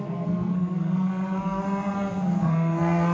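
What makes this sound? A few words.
race car engine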